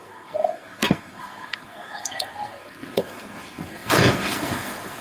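Computer mouse clicks: several single sharp clicks spaced irregularly over about three seconds. About four seconds in there is a short rush of noise that fades over a second.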